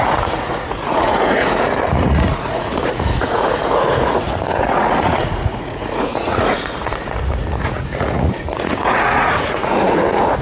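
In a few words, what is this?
ice skates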